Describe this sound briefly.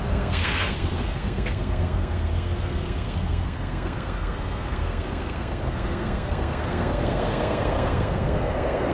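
Scania S650's V8 diesel engine running at low speed as the lorry creeps along, a steady low drone with road noise, broken by three short hisses of air from the truck's brakes.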